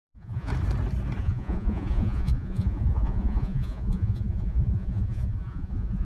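Land Rover Discovery 3 driving slowly over a rough dirt track, heard from inside the cabin: a steady low engine and road drone with scattered knocks and rattles. It starts about half a second in.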